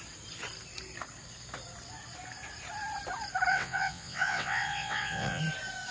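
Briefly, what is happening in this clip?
A rooster crows.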